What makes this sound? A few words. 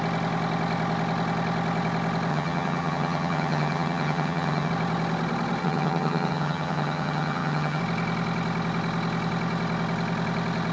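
diesel engine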